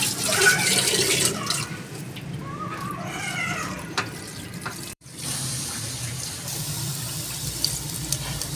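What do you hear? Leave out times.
Hot water pouring and splashing as boiled rice is drained out of a pot into a metal dish.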